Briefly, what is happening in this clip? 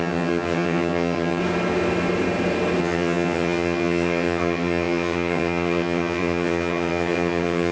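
Electric rack-railway train climbing on its cog track, heard from inside the car: a steady hum and whine from the traction motors and rack gearing, with several held tones over the running noise of wheels on rail.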